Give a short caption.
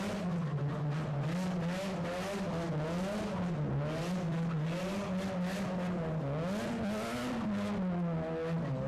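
A car engine revved hard while doing donuts on a wet road, its pitch swinging up and down over and over.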